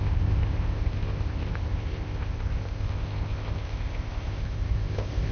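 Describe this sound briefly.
Gas stove burner running under a wok: a steady low rumble, with the sauce in the wok simmering over it.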